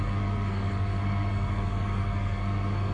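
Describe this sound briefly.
DynAero MCR01 ultralight's piston engine and propeller idling steadily on the ground, heard from inside the cockpit.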